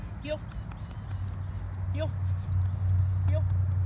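A French bulldog giving three short whines, each rising and falling in pitch, spaced a second and a half or so apart. Beneath them a low steady rumble builds from about a second in and becomes the loudest sound.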